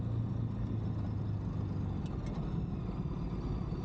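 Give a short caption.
Ducati DesertX's 937 cc L-twin engine running at a steady cruise.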